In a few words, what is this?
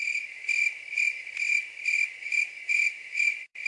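cricket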